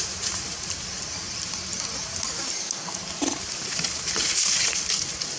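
Scattered short clicks and scratchy rustles of macaques moving against each other and the stone while grooming, busiest about four and a half seconds in, over a steady low background hum.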